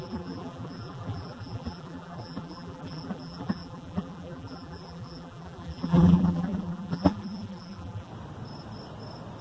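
Crickets chirping in an even, repeating rhythm of short high pulses. A few faint clicks and a short louder sound with a low pitch come about six seconds in.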